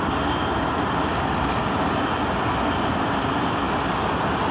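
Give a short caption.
Street ambience: a steady wash of traffic noise.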